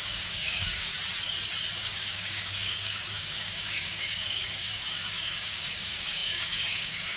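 Steady chorus of insects shrilling high, with a pulse standing out over it a bit under twice a second.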